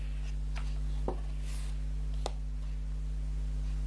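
Clear plastic two-tier storage box being handled: a few light plastic clicks and a knock as the top tray is lifted off, with a brief rustle, over a steady low hum.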